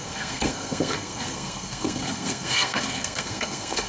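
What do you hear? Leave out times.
Scattered soft clicks and knocks from handling tools and a wooden board.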